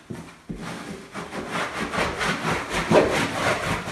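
A cloth rag scrubbed hard back and forth against a wall panel smeared with construction adhesive, a run of quick rubbing strokes starting about a second in.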